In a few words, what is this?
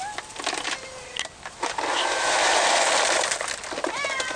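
cat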